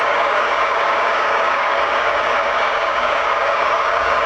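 Cobra 29LX CB radio's speaker giving a steady, loud static hiss while receiving on channel 19.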